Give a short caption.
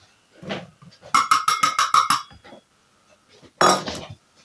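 Clinks and knocks of utensils against a stainless steel mixing bowl as flour is added, with two quick rattling runs.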